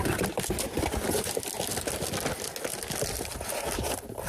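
Reflective blackout window covers crinkling and rustling as they are handled and fitted into a car's windows, with many small clicks and knocks.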